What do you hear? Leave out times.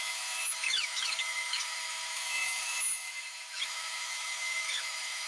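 A milling machine spindle turning an end mill at about 1300 RPM, cutting along the sides of an aluminium test piece.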